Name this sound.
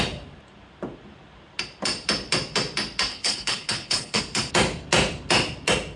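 hammer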